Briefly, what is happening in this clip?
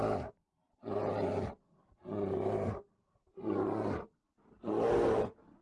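Brown bear roaring repeatedly.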